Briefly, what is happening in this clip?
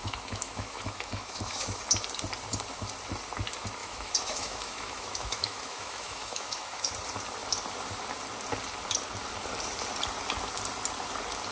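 Battered chicken pieces deep-frying in very hot oil: a steady, even sizzle with scattered sharp pops and crackles.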